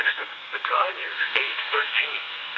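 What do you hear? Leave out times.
Voice traffic on a GMRS repeater channel heard through a handheld two-way radio's speaker: thin, narrow-band speech over a steady hiss.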